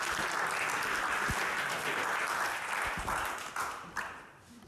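Audience applauding, the clapping thinning out from about two and a half seconds in and dying away near the end.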